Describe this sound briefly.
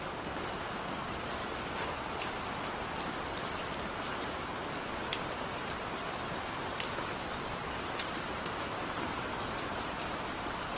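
Steady rain falling, with scattered sharp ticks of single drops over the even wash.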